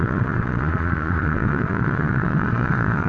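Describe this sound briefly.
Model train running along its track, picked up by a camera riding on the train: a steady motor whine over the rumble of wheels on rail.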